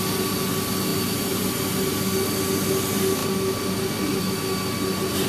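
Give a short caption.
Carpet extraction machine running steadily, its vacuum drawing through a stainless steel floor wand as it is passed over carpet: a continuous hum with a faint high whine above a rushing suction noise.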